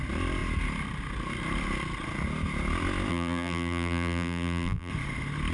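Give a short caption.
Dirt bike engine running hard under the rider, its pitch rising and falling as it revs and shifts.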